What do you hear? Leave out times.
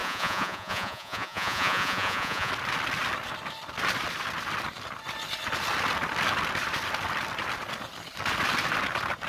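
Rushing running noise of a moving passenger train heard from an open coach doorway: wind and wheels on the rails in a loud, steady rush.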